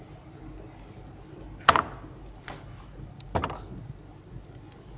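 Slow footsteps on a hard floor: three steps under a second apart, the first the loudest, each with a short echo from the room.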